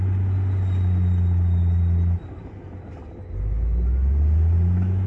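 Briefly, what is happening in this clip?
Komatsu crawler bulldozer's diesel engine running steadily under load as it pushes a pile of dirt and rock.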